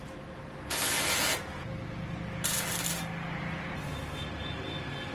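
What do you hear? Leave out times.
Gasless flux-core MIG welding arc from an ESAB HandyArc Mig 200i crackling in four short bursts as tack welds are struck on steel plate.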